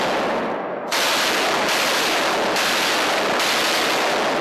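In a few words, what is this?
machine gun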